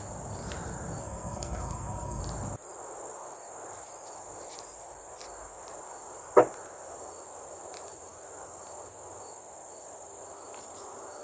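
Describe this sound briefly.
Steady, faint, high-pitched trilling of insects such as crickets.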